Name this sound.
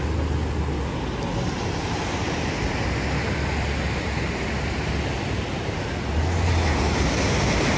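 ocean surf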